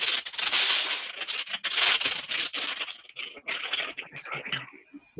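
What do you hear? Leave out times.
Bursts of rustling, crackling noise coming over the call from a participant's unmuted microphone, in uneven gusts with small clicks through it.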